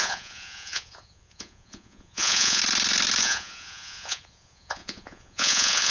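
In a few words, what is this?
impact wrench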